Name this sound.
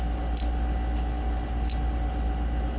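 small metal parts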